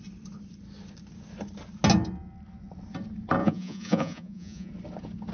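A metal bar jabbing and scraping at hard, sticky gumbo mud packed around the flighting of a plugged auger, with a sharp strike about one and a half seconds in, two more a little later, and lighter knocks between. A steady low hum runs underneath.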